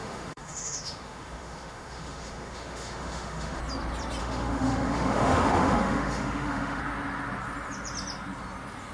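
Blue tits calling: short, thin, high notes in quick series, with a brief trill about half a second in. A low rushing noise swells to its loudest midway and fades again, and a single knock comes near the end.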